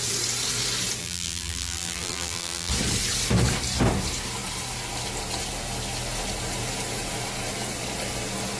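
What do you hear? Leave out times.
Kitchen tap running steadily into a plastic basin in a stainless-steel sink, with hands swishing and rinsing garlic chives in the water.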